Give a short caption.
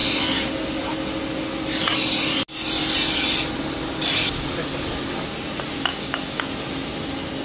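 A wooden handle being twisted and forced onto a hot bolo tang.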